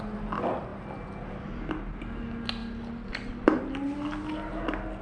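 Handling noise from a clip-on lavalier microphone: a few soft knocks and rubs, the sharpest about three and a half seconds in, over a steady low electrical hum.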